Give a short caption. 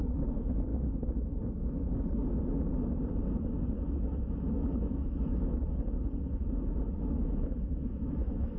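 Wind buffeting the microphone of a camera on a road bicycle moving at about 23 mph: a steady, loud low rumble with no breaks.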